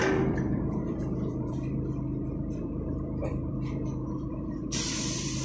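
LiAZ 5292.67 city bus heard from inside while driving, its YaMZ-53624 compressed-natural-gas engine running with a steady hum. About four and a half seconds in, a sudden loud hiss of compressed air from the bus's pneumatic system starts and carries on.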